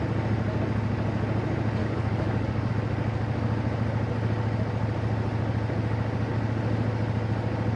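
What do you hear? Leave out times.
Railroad motorcar (speeder) engine running steadily under way: a low drone that holds the same pitch and level throughout.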